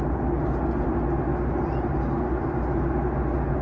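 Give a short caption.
Steady in-flight cabin noise of a Boeing 737-800 during descent: an even rush of air with a steady hum from its CFM56 engines.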